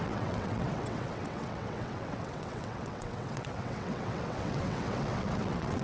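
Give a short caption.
Food cooking over a fire-pit grill: a steady sizzling hiss with scattered sharp crackles and pops.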